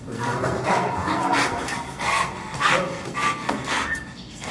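Pit bull-type dog on a leash moving about, with irregular short bursts of breathing and scuffling noises.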